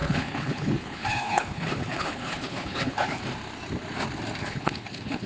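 Tractor-mounted Abel backhoe digging into rubble: the tractor's diesel engine running under load, with stones clattering and knocking against the bucket. A short high toot sounds about one and a half seconds in.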